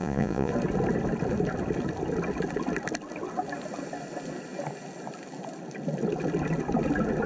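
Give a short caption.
Scuba diver breathing through a regulator.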